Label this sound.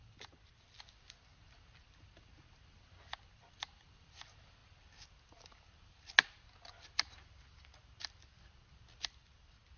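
utensils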